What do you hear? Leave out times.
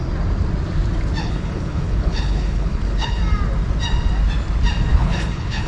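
Water birds calling.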